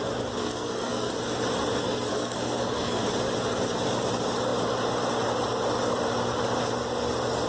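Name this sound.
aquarium equipment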